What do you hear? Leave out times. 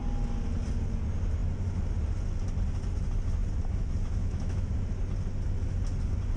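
MAN 18.350 bus heard from inside the cabin while it drives: steady, loud engine and road rumble.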